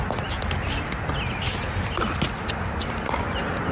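Pickleball rally: sharp pops of paddles hitting the plastic ball, three loud hits (one just after the start, then about two and three seconds in), with fainter ball bounces on the hard court between them.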